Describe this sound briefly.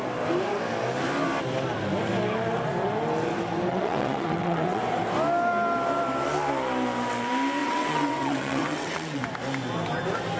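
Legends race cars running, their engines revving up and down over and over as they are driven hard, with some tyre squeal.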